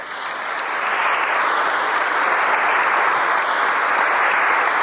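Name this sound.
crowd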